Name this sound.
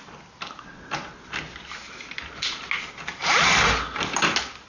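drill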